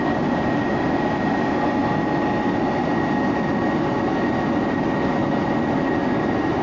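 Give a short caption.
Machinery of the large Ro-Ro passenger ferry Suzuran running alongside the quay: a steady drone of engines, generators and ventilation with a few thin whining tones over it.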